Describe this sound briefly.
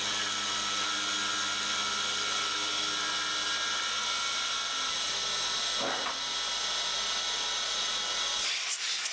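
CNC milling machine spindle running a 2 mm carbide end mill at about 6,000 rpm, cutting a profile, as a steady machine whine.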